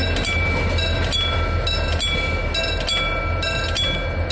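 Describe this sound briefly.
Level-crossing warning bell dinging in a fast, even rhythm while a Mugunghwa-ho passenger train hauled by a Korail diesel locomotive passes.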